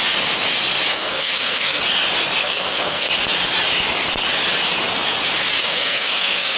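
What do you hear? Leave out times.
High-pressure water jet from a 3000 psi pressure washer spraying onto a plastic lawn chair, heard only as a steady, thin hiss with no engine sound, picked up by a failing camcorder microphone.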